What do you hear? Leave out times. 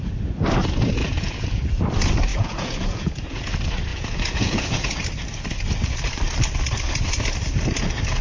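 Downhill mountain bike running fast down a wet, muddy trail: a steady rush of tyre and air noise, with the bike rattling and knocking constantly over the rough ground.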